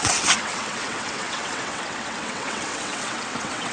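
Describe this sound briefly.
Steady rush of flowing river water.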